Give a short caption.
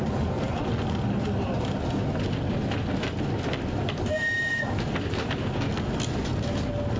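Electric tramcar running on rail: a steady loud rumble with light clicking from the track.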